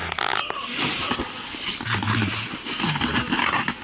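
Rustling and scraping of a nylon telescope accessory bag as a hand rummages in its zipped compartment among the books inside, with scattered small clicks and crinkles.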